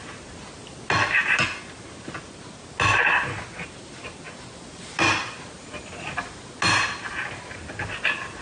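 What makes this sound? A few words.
spoon and bowl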